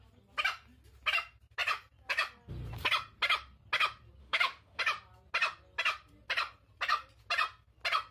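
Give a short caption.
Green junglefowl lure call.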